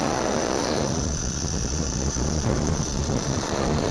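Zipline trolley running fast along the steel cable, a loud steady whirring rush mixed with heavy wind buffeting on the camera microphone.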